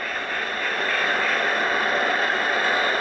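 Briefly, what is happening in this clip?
Steady static hiss from a noisy ghost-hunting recording.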